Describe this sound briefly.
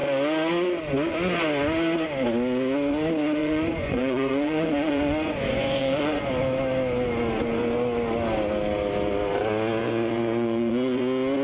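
1979 Suzuki RM125's two-stroke single-cylinder engine, heard from the rider's helmet, revving up and down constantly as the throttle opens and closes through the turns and straights, with wind rushing over the microphone.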